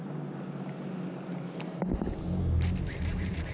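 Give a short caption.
Fishing rod and baitcasting reel being handled for a cast.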